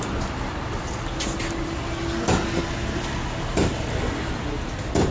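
A large knife chopping through a fish onto a wooden stump chopping block: three sharp knocks about a second and a half apart, over steady background noise.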